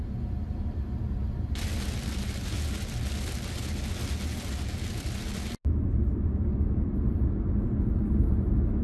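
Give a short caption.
A car driving on a road: a steady low engine and road rumble.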